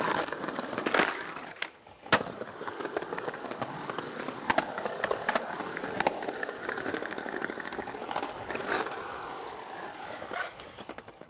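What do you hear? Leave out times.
Skateboard wheels rolling on pavement with sharp pops and board clacks from tricks.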